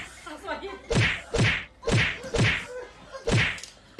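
A run of loud, sharp whacks, mostly in quick pairs about a third of a second apart, coming roughly once a second, as in a slapping paw fight.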